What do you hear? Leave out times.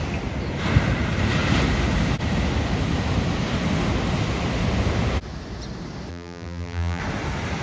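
Ocean surf breaking and washing ashore as a steady rush of noise, with wind buffeting the microphone.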